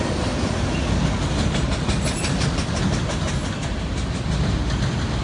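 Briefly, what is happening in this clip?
A freight train's cars rolling past, with a steady low rumble of steel wheels on the rails that goes on without letup.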